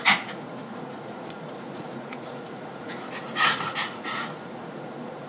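Small dogs moving and scuffling on a couch, with scratching and rustling. There are short noisy bursts at the very start and again about three and a half seconds in, with a few faint ticks between.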